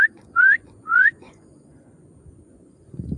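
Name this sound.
whistling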